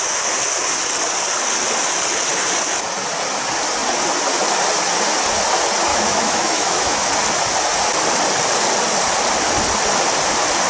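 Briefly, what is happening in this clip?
Shallow rocky stream running over stones, a steady rushing water noise.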